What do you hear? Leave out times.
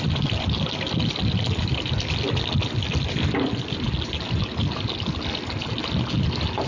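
Fish curry bubbling as it boils in a pan, with a wooden spatula moving through the gravy.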